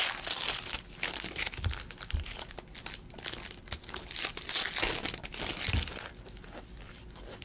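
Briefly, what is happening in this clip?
Foil trading-card pack wrappers crinkling and tearing as packs of 2017-18 Panini Contenders basketball cards are ripped open and the cards handled.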